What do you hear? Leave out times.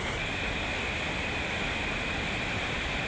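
Loud, steady rush of whitewater rapids.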